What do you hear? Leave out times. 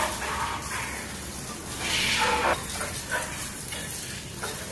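Water jet from a hand-held plastic hose spray gun hissing and splattering onto a motorcycle.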